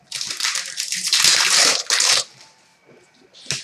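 Trading cards and their plastic and foil packaging being handled on a glass counter: a rustling, crinkling scrape lasting about two seconds, then a single click near the end.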